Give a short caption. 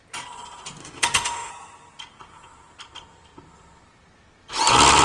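Upcycled bandsaw blades of a motorised kinetic sound sculpture giving sharp metal clicks and short rings, scattered irregularly.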